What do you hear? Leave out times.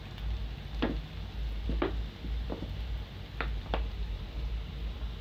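Churro dough deep-frying in a pan of hot oil: a steady sizzle.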